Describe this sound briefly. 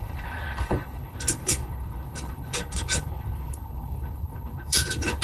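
Small metal parts of a homemade spinner target clicking and scraping as the metal rod and spinner paddles are fitted together.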